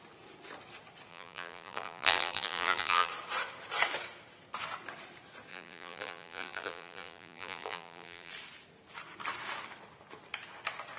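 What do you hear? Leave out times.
Earphone packaging being handled during unboxing: a cardboard box opened and plastic wrapping crinkling.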